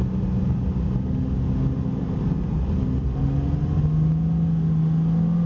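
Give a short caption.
Porsche 911 Carrera 4S (Type 991) flat-six engine rising and falling in revs as the car drifts on ice on studded tyres, over a steady low rumble from the tyres.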